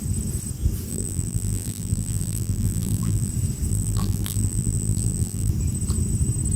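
Wind rumbling on the microphone in open country, with a faint, steady high-pitched whine that breaks off now and then and a few small clicks about four seconds in.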